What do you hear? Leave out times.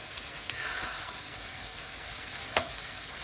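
Steady sizzling hiss from a pork knuckle roasting in a puffed-up baking sleeve in a hot oven.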